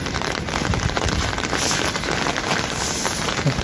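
Steady rain, with many sharp drop hits close by.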